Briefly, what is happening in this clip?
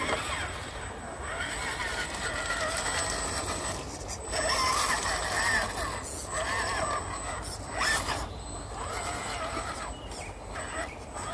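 Scale RC crawler's electric motor and gearbox whining, the pitch rising and falling with the throttle as it crawls over loose slate rock, with two sharp knocks.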